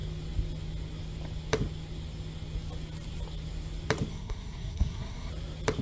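Computer mouse clicking three times, single sharp clicks roughly two seconds apart, over a faint steady hum.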